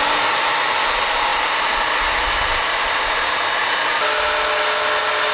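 Electric plunge router running at full speed, routing a shallow groove about a quarter inch deep in Baltic birch plywood: a loud, steady high whine.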